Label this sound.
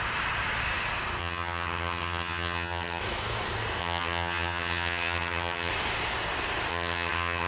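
jet engine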